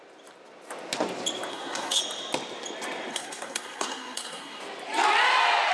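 Table tennis rally: the ball clicks sharply off bats and table several times, with a brief high squeak partway through. About five seconds in, the crowd breaks into loud cheering and shouting as the point ends.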